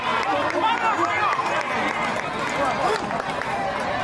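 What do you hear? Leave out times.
Crowd of football spectators shouting and calling over one another, many voices at once, as the players celebrate a goal.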